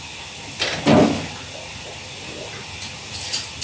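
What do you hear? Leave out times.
A kitten playing out of sight, bumping and knocking about.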